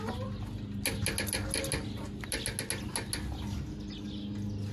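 Two quick runs of small metallic clicks, about eight and then six, as an Allen key works the screws of a spark arrestor into the tip of an RJWC Krossflow ATV exhaust.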